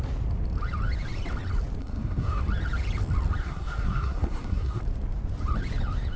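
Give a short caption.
Wind buffeting the microphone on a boat, a steady low rumble.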